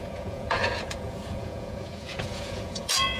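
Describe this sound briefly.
Kitchen clatter of a pot, a plate and cutlery: scattered clicks and clinks as pierogies are served and eaten.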